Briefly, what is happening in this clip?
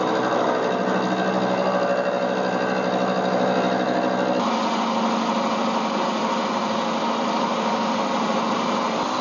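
A milling machine runs and its cutter machines the steel parts of an old bench vise, a loud continuous whine with a few changes in tone.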